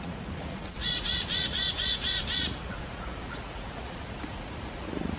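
Black-capped chickadee giving its chick-a-dee call: a short high opening note, then a run of about seven evenly repeated dee notes, starting about half a second in.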